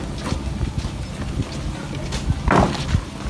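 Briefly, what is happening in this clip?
Footsteps on the wooden planks of a boardwalk jetty: irregular low thuds as someone walks.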